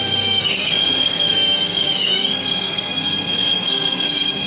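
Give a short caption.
Electric grinding tool running at high speed with a steady high whine.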